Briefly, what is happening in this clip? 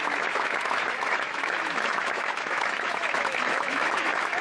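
Theatre audience applauding, steady dense clapping that keeps on without a break.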